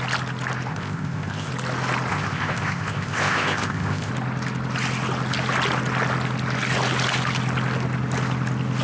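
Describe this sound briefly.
Sailing yacht's engine running steadily as the boat motors in with its sails down.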